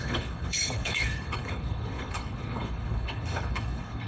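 Small metal parts clinking: two sharp clinks about a second in, then a few faint ticks and taps.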